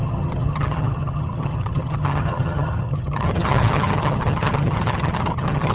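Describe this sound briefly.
Steady motor drone of a small vehicle running along at a constant pitch.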